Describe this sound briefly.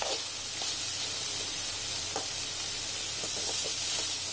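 Spinach and onion stir-frying in oil in a pan, sizzling steadily while a steel spoon stirs and scrapes the pan in quick, irregular strokes.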